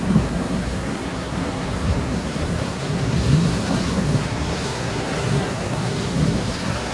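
Heavy rain pouring down in a thunderstorm, with low rumbles of thunder that are loudest at the start.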